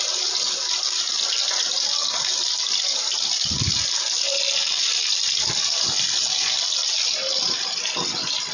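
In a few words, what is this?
frying fish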